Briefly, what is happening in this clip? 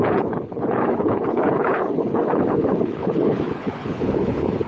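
Gusty wind buffeting the microphone, rising and falling in irregular gusts.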